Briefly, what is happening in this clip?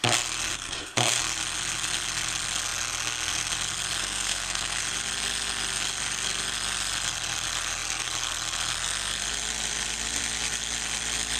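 A 4.5-inch angle grinder fitted with a wool buffing pad, buffing polishing glaze into a repaired chip on a granite countertop.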